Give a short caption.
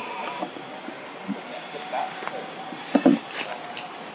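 A steady, high-pitched insect chorus.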